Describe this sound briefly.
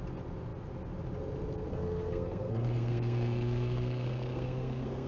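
Renault Clio RS's 1.6-litre turbocharged four-cylinder engine heard from inside the cabin, running steadily at part throttle.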